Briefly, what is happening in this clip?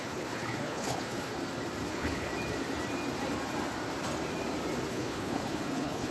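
Model trains running on three-rail O-gauge track: a steady rolling rumble of wheels and motors.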